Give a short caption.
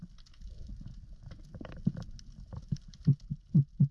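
Underwater sound picked up through an action camera's housing while swimming over a reef: irregular muffled thumps and knocks.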